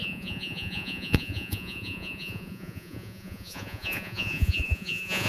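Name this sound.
bird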